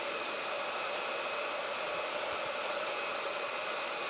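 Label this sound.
hair dryer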